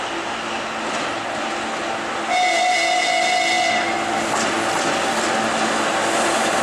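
ChME3 shunting diesel locomotive running as it approaches, its six-cylinder diesel engine and the rolling train underneath. About two seconds in it gives one loud whistle signal of about a second and a half.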